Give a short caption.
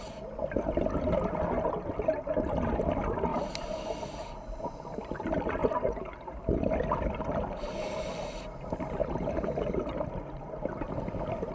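Scuba diver breathing through a regulator underwater, heard through the camera housing.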